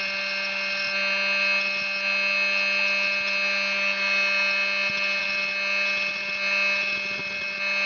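Small handheld rotary tool running steadily with a small abrasive disc, grinding the end of a steel saw blade: a constant motor whine over a grinding rasp.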